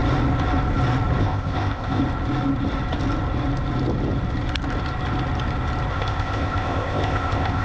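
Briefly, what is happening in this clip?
Steady road-travel noise: a constant low rumble of wind and road with a steady hum over it, and a few faint ticks. It neither rises nor falls.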